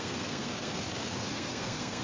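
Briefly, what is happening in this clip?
Small waterfall cascading over rock: a loud, steady rush of falling water.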